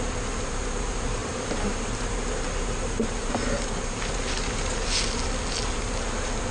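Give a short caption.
Honey bees buzzing steadily around freshly installed hives, with a few sharp knocks from wooden hive equipment being handled.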